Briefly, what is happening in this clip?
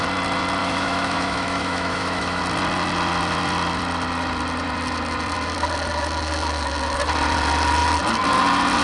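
Suzuki V-Strom 650 XT's V-twin engine pulling away through the gears: the pitch climbs and drops back at each of about three upshifts.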